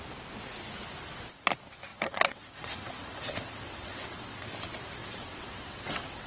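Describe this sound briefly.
Olive-green plastic canteen being handled.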